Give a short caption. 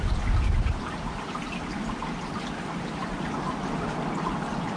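Small patio water fountain trickling steadily, water splashing into its basin.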